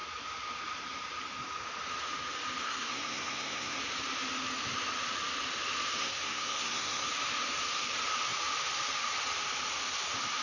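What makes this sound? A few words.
rain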